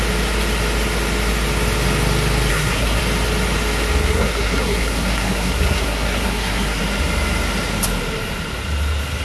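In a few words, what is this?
truck engine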